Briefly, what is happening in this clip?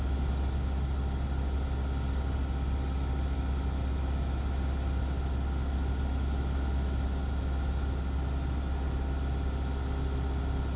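Cessna 172's piston engine and propeller droning steadily inside the cabin in flight.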